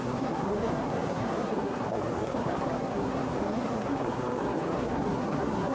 Bywell Bridge, Stocksfield, UK - River Tyne Under Bywell Bridge, Northumberland
River Tyne as it flows under the bridge at Bywell. Occasional sound of water dripping from the arch of the bridge on to the recorder. Recorder used was a hand-held Tascam DR-05.
United Kingdom